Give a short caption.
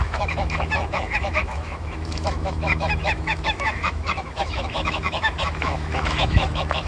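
A flock of white domestic geese honking and calling over one another in short, repeated calls.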